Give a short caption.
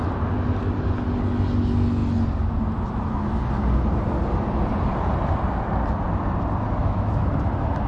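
Steady road traffic: car engines and tyres running continuously, with no single pass standing out.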